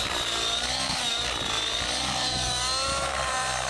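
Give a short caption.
Rave 90 nitro RC helicopter's glow engine and rotors running hard through aerobatic flight, the pitch rising and falling again and again as it swoops, flips and passes by.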